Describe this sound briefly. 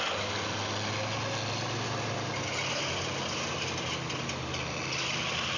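Big engines of lifted monster mud trucks running loud and revving as they drive through a mud pit, their pitch rising and falling.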